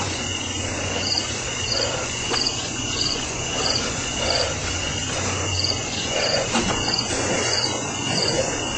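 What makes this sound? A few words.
cricket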